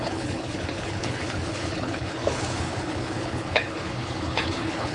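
Potato, aubergine, pea and tomato pieces sizzling in hot oil in a steel pot over a high flame while being stirred with a wooden spatula. A few light knocks of the spatula against the pot come through the steady sizzle.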